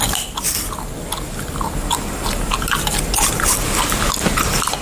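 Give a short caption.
Bubblegum being chewed and cracked close to the microphone: frequent sharp, irregular snaps over wet chewing.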